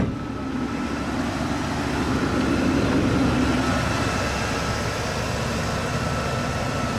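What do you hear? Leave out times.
1967 Ford Thunderbird's 390 cubic-inch V8 idling steadily.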